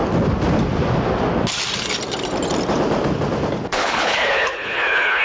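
Battle gunfire: a continuous rattle of automatic and rifle fire with many sharp cracks. Near the end a high, slightly falling tone rises over it.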